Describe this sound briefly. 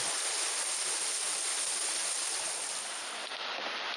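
Rushing whitewater of a small mountain river, heard from an inflatable kayak as it runs down into a rapid. The rush grows steadily louder as the boat reaches the white water.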